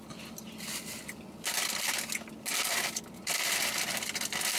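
Foil bag of Takis Fuego chips crinkling and crackling loudly in three bursts as a hand digs into it for chips, starting a bit over one and a half seconds in.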